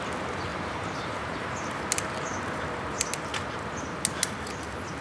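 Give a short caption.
A loud passing train's steady rumble slowly fading away, with a few faint scattered clicks over it.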